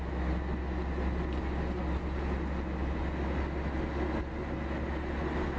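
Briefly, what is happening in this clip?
Scania DSC1171 11-litre six-cylinder turbo diesel of a Scania L113CRL bus running under way, heard inside the passenger cabin: a steady low drone with road and body noise.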